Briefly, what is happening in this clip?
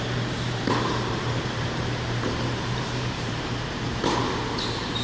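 Tennis rally on an indoor hard court.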